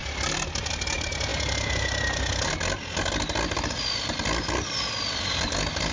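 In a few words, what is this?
diesel engine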